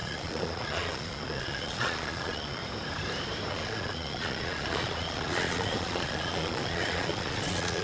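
Night-time insect chorus: a steady high drone with short chirps repeating about every half second, over a low rumble that builds near the end. A few soft footsteps fall in among it.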